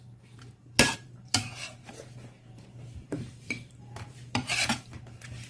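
Eating by hand from a glass plate: fingers gathering and pressing rice and fish against the plate, with scattered clinks and scrapes, the sharpest clink about a second in. A steady low hum runs underneath.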